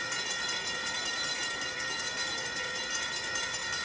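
Steady high-pitched ringing of several tones at a railway station as a train approaches, over a low rumble.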